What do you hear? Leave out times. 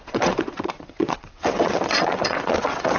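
A stack of boxes knocked over, tumbling and clattering onto a wooden floor.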